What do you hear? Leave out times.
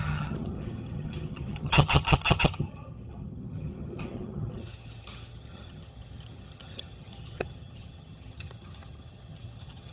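Airsoft electric rifle (AEG) firing short full-auto bursts of rapid clicking shots.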